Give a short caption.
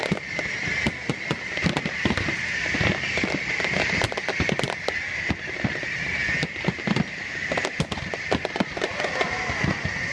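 Fireworks display: shells bursting in a rapid, irregular run of bangs and crackles.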